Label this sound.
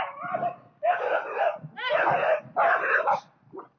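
dog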